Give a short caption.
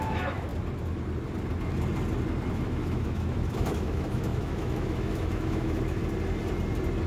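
A heavy vehicle's engine running steadily while driving, heard from inside the cab.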